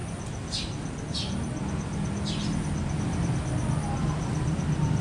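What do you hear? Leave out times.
Domestic tom turkey strutting in courtship display around a crouched hen: a series of brief dry rustles and scrapes of feathers and lowered wing tips on gravel.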